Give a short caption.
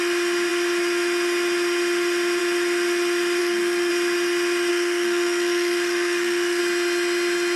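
Blendtec Designer 625 blender motor base running empty with no jar fitted, a loud steady high-speed whine.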